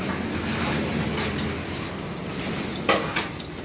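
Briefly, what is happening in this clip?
Napa cabbage leaves snapped and torn apart by hand, giving a few crisp cracks.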